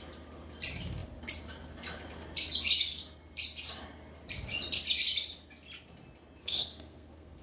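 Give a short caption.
A group of lovebirds chattering.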